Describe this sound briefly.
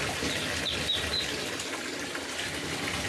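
Steady rush of water running from a tap into a tub.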